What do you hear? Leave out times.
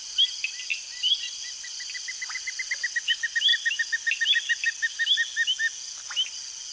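A chorus of crickets and other insects shrilling steadily.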